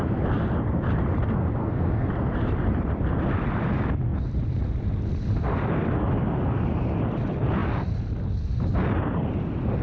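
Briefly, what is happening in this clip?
Wind buffeting a GoPro action camera's microphone, mixed with the rush and splash of water skis cutting across a lake at towing speed. The noise is loud and steady.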